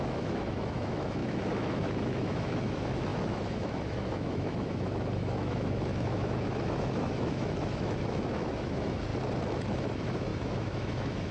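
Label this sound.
motorcycle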